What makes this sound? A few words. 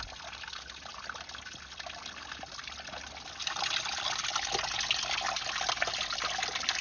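stream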